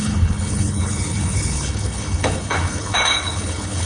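Kitchen tap running onto pig's trotters in a stainless steel sink as they are rubbed clean by hand, with a few sharp knocks about two and a half and three seconds in.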